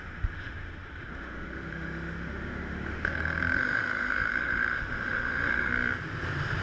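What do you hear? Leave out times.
Dirt bike engine revving up and down as the bike is ridden around a motocross track, with wind rushing over the microphone.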